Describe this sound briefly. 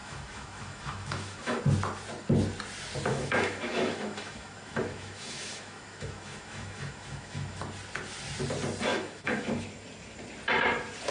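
Long thin wooden rolling pin (oklava) rolling out a thin sheet of yufka dough on a floured wooden table: soft rubbing and rolling with irregular wooden knocks and clatters of the pin on the tabletop.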